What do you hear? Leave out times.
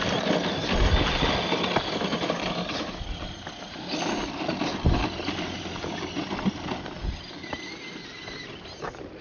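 Enduro Trailwalker RC crawler truck driving over a dirt and gravel trail, its small electric motor and drivetrain running and its tyres crunching over stones. Irregular crunching footsteps on the dirt mix in.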